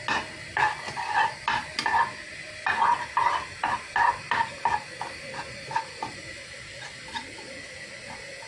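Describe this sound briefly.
Spoon stirring tomato paste and garlic as they fry in oil in a small saucepan: frequent light taps and scrapes against the pan over a faint sizzle.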